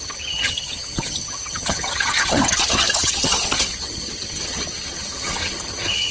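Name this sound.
water splashing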